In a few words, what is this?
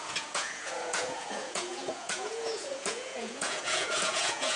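hand saw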